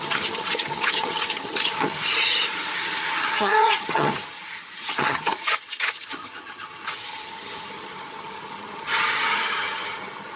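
Footsteps crunching on fresh snow, then the door of a snow-caked kei van being opened and handled, with a brief voice exclamation about three seconds in and a few dull thumps after it.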